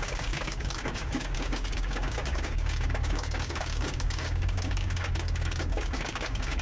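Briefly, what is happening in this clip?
Hail and heavy rain striking a car's roof and windshield, heard from inside the cabin: a loud, steady clatter of countless small hits. A low hum comes and goes underneath.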